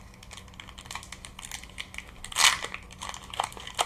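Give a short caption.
Foil Pokémon booster pack wrapper being crinkled and torn open by hand.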